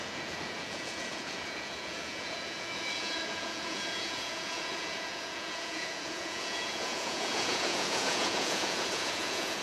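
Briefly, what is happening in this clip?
Freight train rolling past: steady rumble of rail cars.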